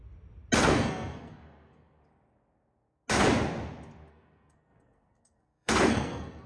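Three gunshots about two and a half seconds apart, each a sharp crack with a long echoing tail.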